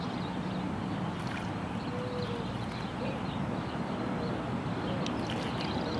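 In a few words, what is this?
bird bathing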